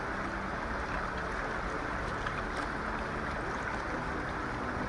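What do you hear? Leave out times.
Steady rushing of a fast river, with low wind rumble on the microphone and a few faint ticks.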